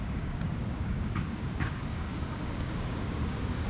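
Steady low rumble of wind buffeting the camera microphone, mixed with surf from the sea. Two faint short high sounds come about one and a half seconds in.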